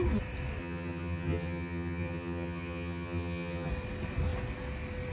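Sightseeing road mini train running, a steady low rumble with a constant thin hum.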